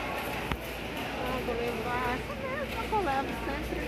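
Supermarket aisle ambience: a steady low hum with faint, indistinct voices in the second half and one small click near the start.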